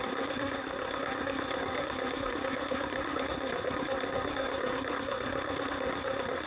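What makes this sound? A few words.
truck engine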